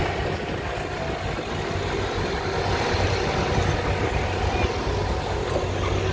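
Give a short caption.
Fendt farm tractor's diesel engine running steadily under load while it pulls a weight-transfer sled.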